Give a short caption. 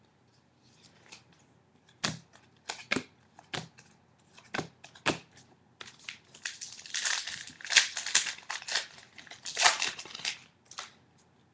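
Hands flicking through a stack of trading cards, with a run of short card snaps and clicks.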